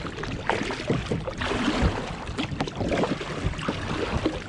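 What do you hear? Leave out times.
Double-bladed kayak paddle dipping into the sea.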